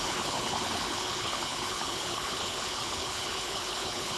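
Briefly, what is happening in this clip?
Class 66 diesel freight locomotive running through at speed with a long train of box wagons.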